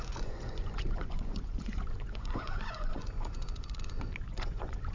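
Spinning reel clicking irregularly as line is worked against a heavy fish, over a steady low rumble.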